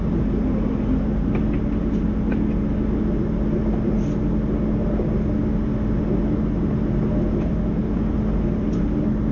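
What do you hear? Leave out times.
KiwiRail diesel-electric locomotives hauling a coal train, their engines running at a steady drone over a low rumble.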